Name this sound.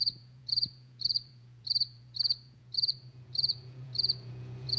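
cricket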